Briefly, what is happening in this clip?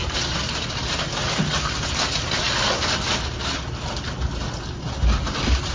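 Plastic wrapping rustling and crinkling, with cardboard and foam packing scraping and knocking as a boxed 3D-printer filament unit is lifted out and unwrapped.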